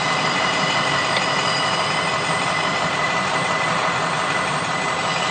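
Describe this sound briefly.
Freight train of empty flatcars rolling past, a steady rail-and-wheel noise with a few faint high-pitched whines.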